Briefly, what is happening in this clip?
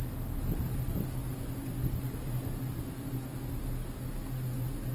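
Bicycle riding along a city street: a steady low rumble of tyres and road vibration through the bike-mounted camera, with wind noise on the microphone and a few knocks from bumps in the road.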